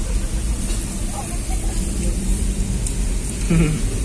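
Car engine and tyres heard from inside the cabin, a low steady rumble as the car rolls slowly along.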